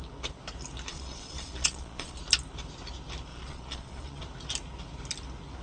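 A person chewing soft Korean-style marinated eggplant salad with the mouth open, giving scattered wet clicks and smacks, over a steady low hum.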